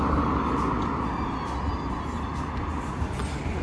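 Road traffic: a passing car's tyre and engine noise, loudest at the start and fading away over the first two seconds or so, over a steady low traffic rumble.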